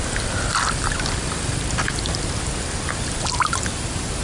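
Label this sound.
water splash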